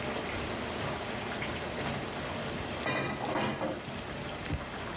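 Bone-in, skin-on chicken thighs frying skin-down in hot oil in an electric skillet, a steady sizzle, with a brief louder burst about three seconds in.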